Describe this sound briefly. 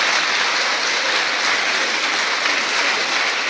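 A large crowd applauding.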